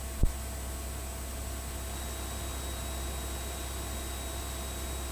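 Steady hiss and faint low hum of the cockpit audio feed in a Cessna 172 in flight, with a single sharp click about half a second in.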